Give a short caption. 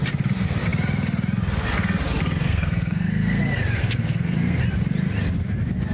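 A motor vehicle engine running close by, a steady low rumble with faint voices above it.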